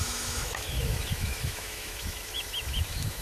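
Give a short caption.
Songbirds singing, many short high chirps.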